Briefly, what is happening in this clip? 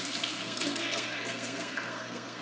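A 2004 Mansfield Alto toilet flushing.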